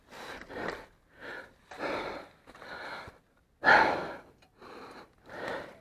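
A person breathing hard and fast: about eight loud, noisy breaths in and out, the loudest about three and a half seconds in, the heavy panting of a motocross rider winded by exertion.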